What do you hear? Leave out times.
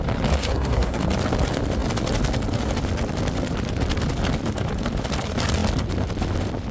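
Strong storm wind gusting against the microphone as a loud, rumbling buffeting.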